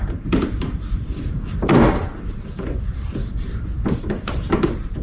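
Small clicks and taps of a hand screwdriver driving a screw into a carbon fiber wheel well extension at the fender edge, with one sharper knock about two seconds in.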